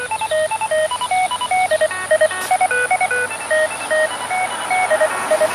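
A hidden fox transmitter's tone sequence received through a handheld ham radio's speaker: a rapid run of short beeps jumping between different pitches, like a little tune. A hiss grows under the beeps near the end.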